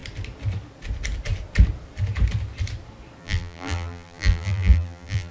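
Typing on a computer keyboard: an uneven run of quick keystroke clicks, each with a low thud.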